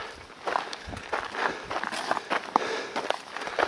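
Soft footsteps of a hiker walking on a dry, rocky dirt trail, a run of short, uneven crunching steps.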